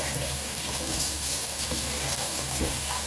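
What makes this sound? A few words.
running water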